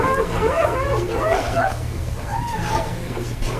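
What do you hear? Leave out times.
Newborn Kuvasz puppies squeaking and whimpering while they nurse: many short, high, wavering cries, one after another, over a steady low hum.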